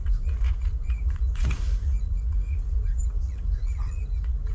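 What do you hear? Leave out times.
Small clicks and taps of the plastic and metal parts of an opened cordless jigsaw's gearbox and motor being handled.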